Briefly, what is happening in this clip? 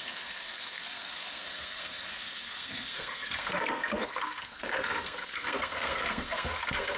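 Kitchen faucet running a steady stream of cold water into a bowl of blanched broccoli to chill it quickly.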